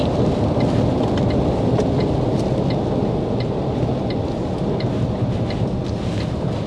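Inside an Iveco HGV cab on the move on a wet road: steady, loud rumble of the engine with tyre and rain noise. Over it a light regular tick, about three every two seconds, from the indicator as the truck pulls over to the roadside.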